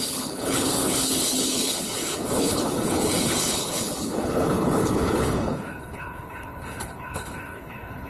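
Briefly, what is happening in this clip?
Passenger train cars passing close at speed.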